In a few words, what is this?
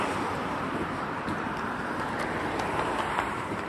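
traffic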